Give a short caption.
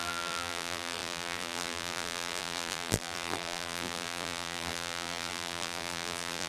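Steady rain pattering on forest leaves, with many small drop ticks close by and two short whistled calls.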